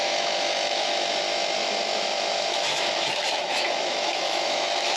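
Frozen-food vending machine whirring steadily with a mechanical hum. About three seconds in come a few clicks and plastic rustling as a packaged tray is taken out through the delivery flap.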